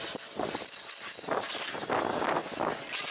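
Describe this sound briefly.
Steel snowplow mount frame and its safety chain clanking and rattling as the frame is manhandled into a truck's front hitch receiver: irregular metal clanks and clinks, some with a short ring.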